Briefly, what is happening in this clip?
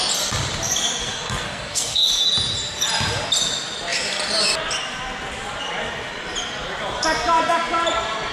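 Indoor soccer play on artificial turf, with players calling out across the pitch.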